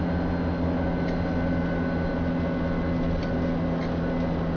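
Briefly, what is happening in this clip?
Dennis Dragon bus with its Cummins LTA10 diesel engine running steadily at cruising speed, heard from inside the passenger deck, with low road rumble. A few brief knocks.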